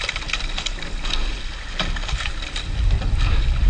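Sweep-oar rowing shell under way: sharp clicks and clunks of the oars working in their oarlocks and the blades in the water, over a low wind rumble on the microphone that grows louder near the end.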